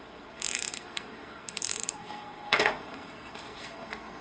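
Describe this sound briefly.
A snap-off utility knife's slider ratcheting its blade, two short rasping runs of clicks. A sharp click comes first, the loudest sound, and another click follows the ratcheting.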